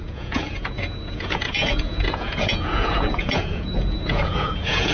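Loose scrap metal (rusty iron rods, tin lids, an enamel pot) knocking and clinking together in a crate as it is handled, a string of sharp irregular metallic clicks and knocks.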